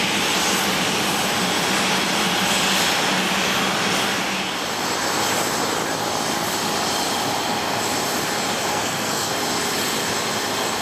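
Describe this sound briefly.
Business-jet turbofan engines running on an airport apron, a steady rush and whine with a low hum underneath.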